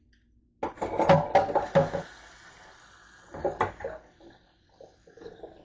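Dishes and utensils clattering in a kitchen sink, two bursts of sharp knocks about a second in and again near the middle, with tap water running into the sink.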